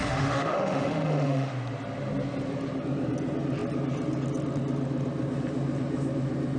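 Ford F-250's V10 engine revving, its pitch falling back over about a second into a steady idle.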